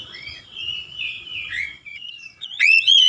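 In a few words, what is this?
magpie-robin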